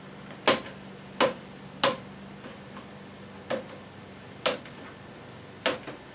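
K'NEX plastic rods and connectors clicking as they are worked by hand on the machine's frame: about a dozen sharp, irregular clicks, with a quick run of them near the end.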